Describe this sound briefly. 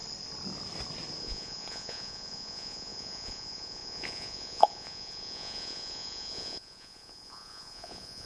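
Steady, high-pitched drone of rainforest insects, with four brief, sharp, loud sounds spread through it.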